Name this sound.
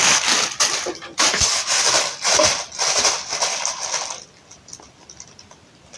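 plastic bag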